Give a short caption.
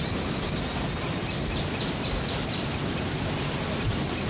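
Outdoor nature ambience.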